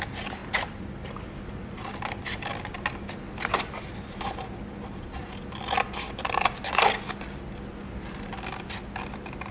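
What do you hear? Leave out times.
Scissors snipping short cuts into a folded sheet of paper along its fold lines, a series of brief snips mixed with paper rustling as the sheet is turned and handled.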